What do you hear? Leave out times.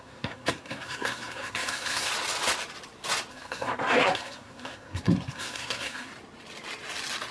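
Tissue paper rustling and a cardboard gift box being handled as it is unwrapped.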